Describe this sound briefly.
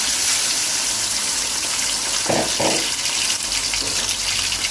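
Raw chicken pieces sizzling in hot oil in a steel karahi.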